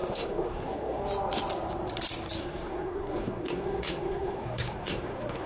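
Long-handled grass shears snipping the edge of freshly laid Bermuda grass sod: a string of sharp, separate blade snips, about seven in all, the loudest about two seconds in.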